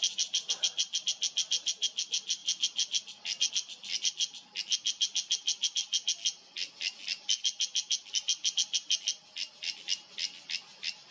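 Cicada calling: a fast run of sharp, high chirps, about six or seven a second, broken by a few short pauses. The chirps thin out and stop near the end.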